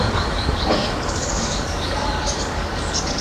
ул. Трудовая, дом, г, Костянтинівка, Донецька область, Украина - Мужская перебранка, детские голоса и звуки машин
Звук: Zoom H2n
Донецька область, Ukraine, 28 October 2018, ~11:00